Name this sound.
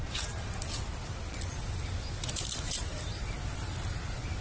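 knife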